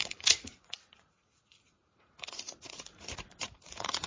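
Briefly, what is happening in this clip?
Silver foil wrapper of a 1992-93 Upper Deck hockey card pack crinkling and rustling in the hands.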